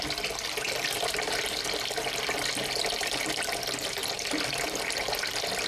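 Kitchen tap running at a steady flow, the stream splashing into a plastic washing-up bowl of water.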